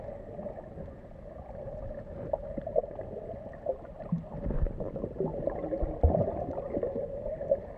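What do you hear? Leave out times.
Muffled underwater sound from a submerged action camera.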